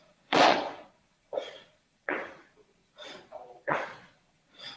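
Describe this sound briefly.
A person breathing hard during exercise.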